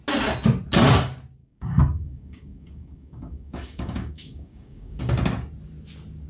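Workbench handling noises: a series of knocks, clunks and short scrapes as parts and a circular saw are set down and adjusted on a wooden bench and MDF board. The loudest clunks come about half a second in, with lighter knocks later on.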